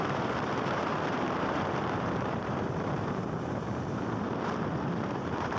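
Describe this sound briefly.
Steady, loud wind rushing over the microphone while riding along a road, mixed with the rumble of the moving vehicle.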